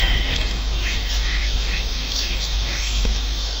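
A few faint computer keyboard keystrokes, the end of a typed formula, over a low steady hiss.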